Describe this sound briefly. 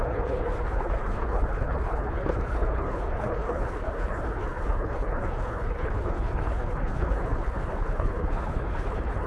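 Steady drone of highway traffic, an even rumble with no single vehicle standing out.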